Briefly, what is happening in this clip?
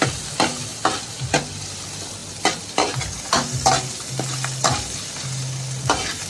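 Chopped ingredients sizzling in an oiled wok while a metal ladle stirs them, clinking and scraping against the pan again and again at an irregular pace.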